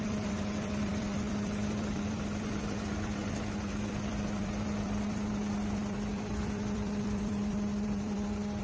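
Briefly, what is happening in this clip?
Tractor-driven groundnut cleaning machine running, its blower and shaking sieve working peanuts: a steady mechanical hum with one strong constant low tone, unchanging throughout.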